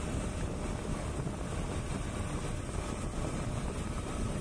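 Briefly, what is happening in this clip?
Wind buffeting the microphone of a moving motorcycle, with the engine running faintly underneath.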